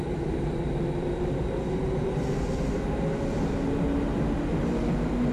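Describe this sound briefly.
Tobu 6050 series electric train pulling out of the station, its traction motors whining upward in pitch as it accelerates over a rumble of wheels on rail.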